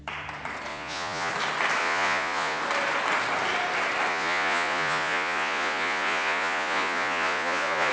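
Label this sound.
applause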